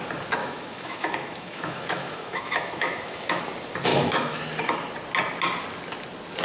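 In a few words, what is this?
wrench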